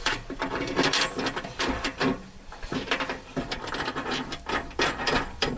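Bolts with lock washers and flat washers being handled and threaded in by hand, small metal parts clinking and scraping in an irregular run of light clicks and scratches.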